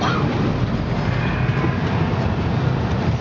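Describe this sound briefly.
Steady low rumble of an Airbus A340-300's cabin air system at the gate during boarding.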